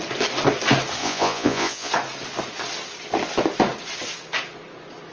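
Packaging being torn open and handled by hand: an irregular run of crackles and rustles from the shipping box and its plastic wrapping, which stops about four seconds in.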